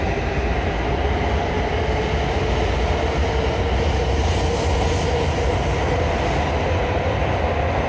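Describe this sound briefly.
W7 series shinkansen pulling out of the platform and gathering speed: the traction motors give a whine that rises slowly in pitch over a growing rumble of wheels on rail.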